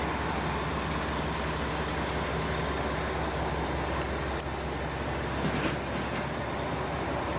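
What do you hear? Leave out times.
KiHa 41 diesel railcar idling at the platform: the diesel engine's steady low hum.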